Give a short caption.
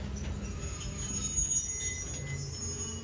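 Freight train of container flat wagons rolling slowly past close by, its wheels clicking over the rail joints and its brakes squealing in thin high tones as it slows.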